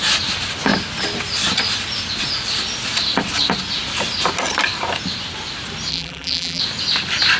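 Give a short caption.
Irregular sharp knocks and taps of hands and dough on a floured wooden board as the dough is rolled, cut and pressed. Under them runs a near-continuous chatter of rapid high bird chirps.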